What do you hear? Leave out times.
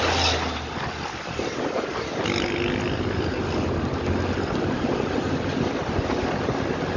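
Motor scooter riding in traffic.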